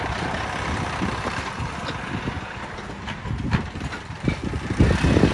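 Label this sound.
tractor engine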